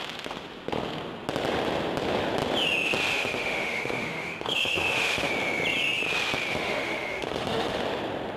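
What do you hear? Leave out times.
Fireworks display going off.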